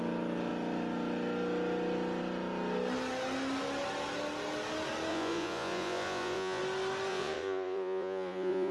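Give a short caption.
Cammed, supercharged LT4 V8 of a C7 Corvette Z06 running on a chassis dyno: held at a steady engine speed for a long stretch.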